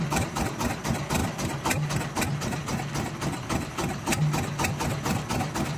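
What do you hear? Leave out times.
A fishing boat's engine idling with a fast, even chugging and a low hum that swells and fades.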